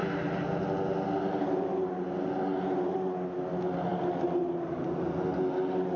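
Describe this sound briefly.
A motor vehicle's engine running steadily.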